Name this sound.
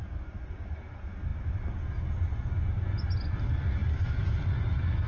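jet engine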